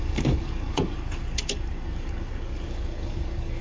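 Door of a 2015 Cadillac ATS Coupe being opened: two sharp clicks from the handle and latch about half a second and a second in, then a couple of fainter clicks, over a steady low hum.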